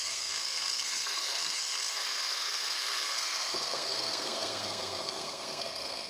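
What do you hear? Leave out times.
Angle grinder with a grinding wheel grinding the high-carbon steel of an old metal file, a loud steady high-pitched grinding hiss.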